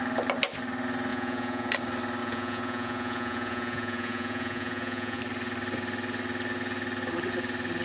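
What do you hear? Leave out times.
A steady machine hum runs throughout, with scattered metal clanks and knocks as clamps and steel plates are handled.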